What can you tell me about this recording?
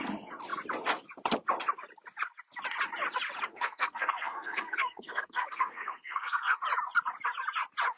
Soundscapes > Nature
Meat birds chicken feeding 06/21/2024
Feeding chickens meet birds
Feeding, farming, farm, country